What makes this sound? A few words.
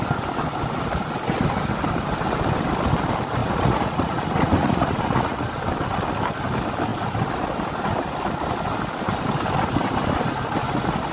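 motorcycle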